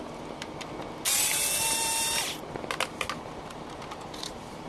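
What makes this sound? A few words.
electric screwdriver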